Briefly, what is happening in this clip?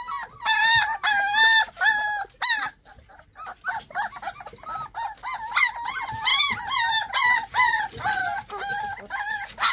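A litter of three- to four-week-old puppies whining and yelping, many short high-pitched cries overlapping.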